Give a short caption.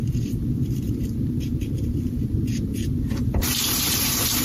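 Safety razor with a Polsilver blade scraping through lathered stubble in runs of short, quick strokes.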